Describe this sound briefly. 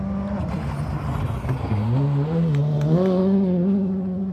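Škoda Fabia Rally2 rally car's turbocharged four-cylinder engine running hard at high revs.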